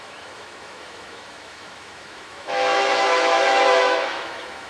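Florida East Coast Railway freight locomotive's air horn sounding one blast of about a second and a half that fades away.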